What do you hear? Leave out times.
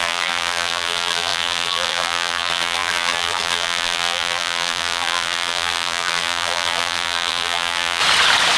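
Small lake waves lapping and splashing at a reedy shore.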